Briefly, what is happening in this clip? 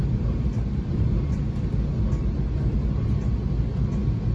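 Sound Transit Sounder commuter train running along the track, heard from inside the passenger car: a steady, even rumble of the train's motion and wheels on rail, with a faint steady whine above it.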